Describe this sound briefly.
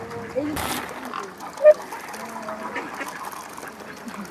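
Waterfowl calling: ducks quacking and geese honking.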